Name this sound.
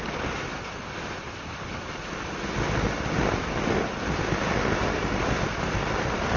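wind noise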